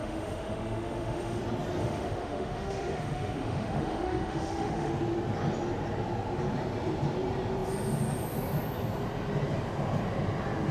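Electric commuter train running close by: a steady rumble with a motor whine that rises slowly in pitch, and two brief high-pitched wheel squeals in the second half.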